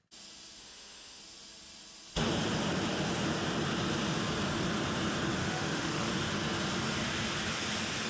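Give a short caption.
Nitrous oxide/ethanol liquid-bipropellant rocket engine firing in a static test.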